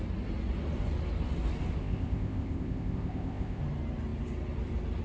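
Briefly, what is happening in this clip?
Scania K230UB bus's rear-mounted Scania DC9 five-cylinder diesel running under way, heard from the back of the cabin: a loud, steady low rumble with engine tones that rise and fall as the bus changes speed, mixed with road noise.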